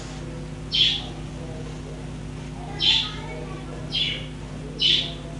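A small bird chirping: five short, high calls spaced unevenly a second or two apart.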